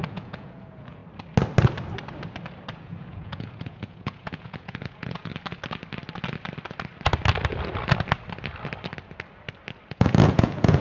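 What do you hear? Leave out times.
Fireworks display: a string of sharp bangs and crackling from launches and shell bursts.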